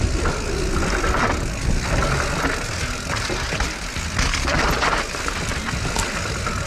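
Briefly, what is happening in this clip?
Radon Swoop enduro mountain bike descending a rough dirt singletrack: tyres rolling over dirt, roots and stones, with the chain and frame rattling in sharp clicks over a steady rumble of wind on the microphone.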